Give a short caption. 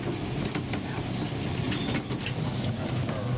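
Narrow-gauge passenger coaches of the Ffestiniog Railway running, heard at the gangway between two cars: a steady rumble with frequent clicks and rattles.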